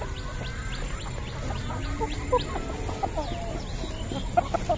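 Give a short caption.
A flock of Rhode Island Red and local chickens clucking, with many short, overlapping calls scattered all through.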